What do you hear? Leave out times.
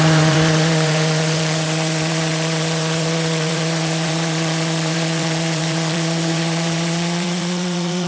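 Propane pulse jet burner.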